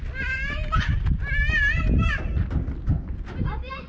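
A young child's high, wavering voice: two drawn-out warbling 'aaa' calls, the second just after the middle, then shorter high calls near the end. Dull low thumps run underneath.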